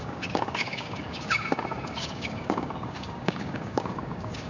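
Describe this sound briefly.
A tennis rally on a hard court: a serve.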